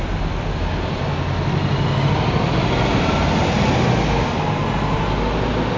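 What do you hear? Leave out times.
Train passing on an elevated steel railway structure.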